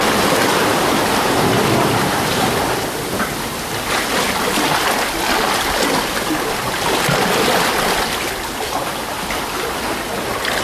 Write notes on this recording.
Next to the port wall are hundreds of huge concrete blocks which are designed to break up the waves. You can climb around these blocks and get right next to the water, and that is where the recording was taken. ZOOM H1